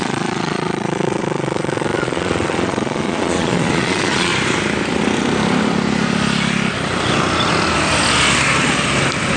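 Street traffic: vehicle engines running, at a steady level throughout.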